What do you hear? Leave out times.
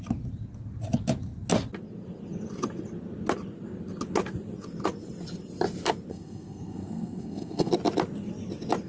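A wood chisel pushed by hand through a pine board, paring out a notch: scattered sharp clicks and snaps of the blade cutting the wood. After a short pause, hand sanding with a sanding sponge: rapid scratchy back-and-forth rubbing strokes.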